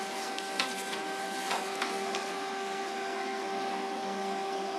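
Yuva 200 A inverter welding machine switched on and idling with no load: a steady whir and hum of the running machine with its cooling fan, holding constant. A few light clicks in the first two and a half seconds as multimeter probes are pushed into its output sockets.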